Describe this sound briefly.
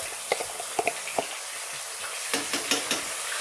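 Ginger-garlic paste frying in hot oil with whole spices in a kadai, sizzling hard as it is stirred with a wooden spatula.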